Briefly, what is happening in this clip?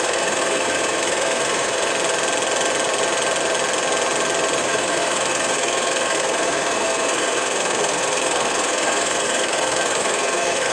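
Steady machine hum with hiss and a few held tones, unchanging throughout, with no separate events.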